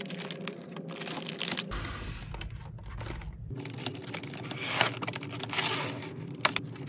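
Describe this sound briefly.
Plastic food packaging being handled: rustling, crinkling and scattered sharp clicks as packets are moved and a clear plastic egg carton is opened.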